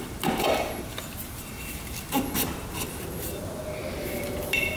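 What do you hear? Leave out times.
Metal engine parts and tools being handled: many light clinks and taps.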